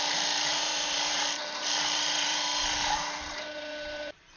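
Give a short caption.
Bench drill press running with a hole saw cutting through plywood: a rasping cut over the motor's steady hum, in two long passes with a short pause between them as the next circle is lined up.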